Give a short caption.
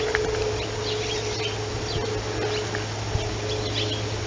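Scattered faint bird chirps over a steady low hum.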